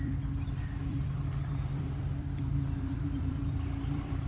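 Steady outdoor drone: a constant low hum with a high insect buzz over it.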